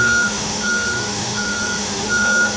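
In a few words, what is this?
reversing alarm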